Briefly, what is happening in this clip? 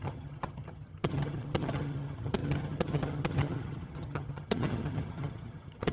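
Fireworks display.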